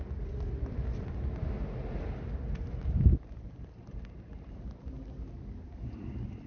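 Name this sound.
wind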